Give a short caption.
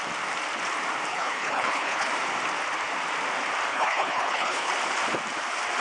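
Hydrofoil passenger boat approaching: a steady rush of engine noise and churned water that grows gradually louder.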